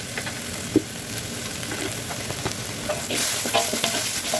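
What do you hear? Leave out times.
Ground spice paste with chilies sizzling in hot oil in a wok, with a steady frying hiss.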